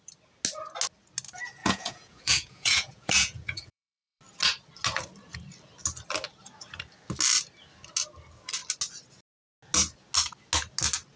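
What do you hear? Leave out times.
Hobby side cutters snipping plastic model-kit parts off the sprue: a long run of sharp, irregular clicks, some coming in quick pairs.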